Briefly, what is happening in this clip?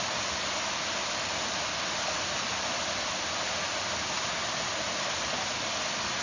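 Small waterfall pouring over a rock face into a pool: a steady rush of falling water.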